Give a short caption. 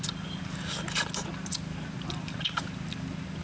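Close-up eating sounds: chewing and biting, with many sharp clicks and crackles, over a steady low hum.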